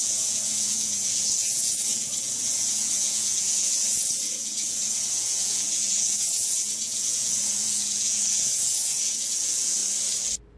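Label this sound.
hiss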